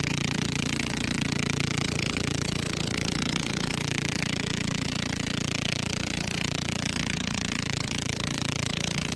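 Garden tractor engine running at a steady speed, with an even, rapid low beat and no revving.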